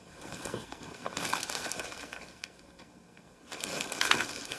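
Packaging crinkling and rustling as items are handled, in two spells with a quieter gap of about a second near the middle.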